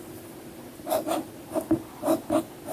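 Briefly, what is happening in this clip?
Pen writing a word in cursive on a paper card.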